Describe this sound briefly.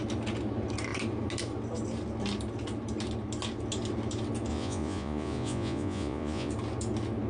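Scattered light clinks and taps of seasoning bottles and containers handled against a mixing bowl while dumpling filling is seasoned.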